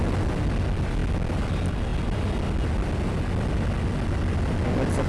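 Motorcycle riding at speed: a loud, steady rumble of wind on the microphone mixed with engine and road noise.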